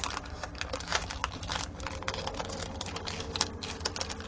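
A stack of Topps trading cards being handled and flicked through by hand: a run of quick, irregular clicks and snaps of card stock.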